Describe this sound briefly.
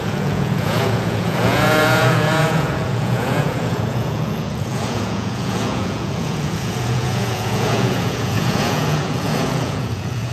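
Several compact demolition-derby cars' engines running hard and revving over a steady engine drone.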